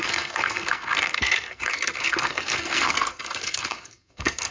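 Small plastic toy figures clattering and clicking against each other as someone rummages through a pile of them, with a brief pause about four seconds in before the rattling resumes.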